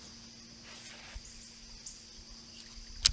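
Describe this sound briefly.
Outdoor ambience: a steady high insect drone with two short spells of bird chirps.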